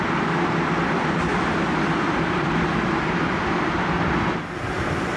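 An Osaka Monorail train standing at a station platform: a steady mechanical hum with a low drone. The sound level jumps up just after the start and drops back about four and a half seconds in, where the shots change.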